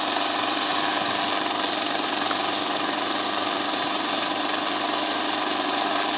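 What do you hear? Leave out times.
Small helicopter hovering low overhead, its engine and rotor running with a steady, unbroken hum.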